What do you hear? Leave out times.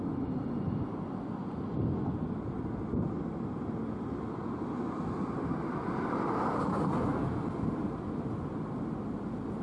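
Steady outdoor road-traffic noise, a continuous low rumble of passing vehicles.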